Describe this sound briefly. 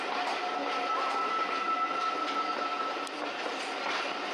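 Passenger coach rolling over jointed track and pointwork, wheels clicking irregularly over the rail joints.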